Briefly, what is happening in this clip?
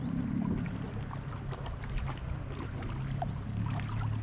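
Water splashing and dripping around a kayak as it is paddled, many small splashes and drips, over a steady low hum.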